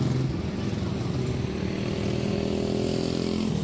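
Several quarter midget race cars' single-cylinder Briggs & Stratton Animal engines running together on a dirt oval, their overlapping pitches rising and falling slightly as they circle.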